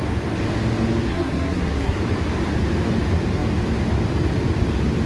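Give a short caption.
R160 subway train pulling out of a station and accelerating past, its cars rumbling by on the rails with a steady motor hum throughout.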